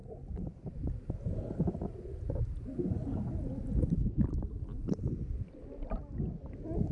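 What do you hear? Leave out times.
Muffled churning and bubbling of water heard underwater, a dense low rumble with brief gurgles.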